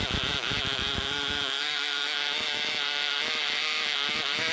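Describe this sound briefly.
ETA 1.5 cc prototype model diesel engine, a small two-stroke, running on a test stand with its propeller turning, on its very first test run: a steady, high-pitched buzz.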